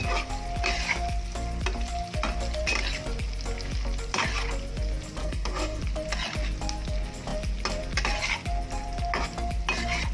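Smoked beef in chili sambal and plenty of oil frying in a wok, sizzling steadily, while a metal spatula stirs it with repeated scrapes and clinks against the pan.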